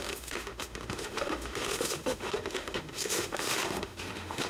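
Clear plastic packaging window and cardboard toy box crinkling and crackling as they are handled and pulled open, with many sharp clicks and a longer tearing stretch about three and a half seconds in.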